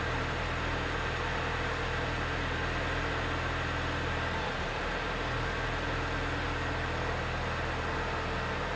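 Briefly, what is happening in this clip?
Backhoe loader's diesel engine running steadily at idle. Its low note shifts slightly a few times as the operator works the machine.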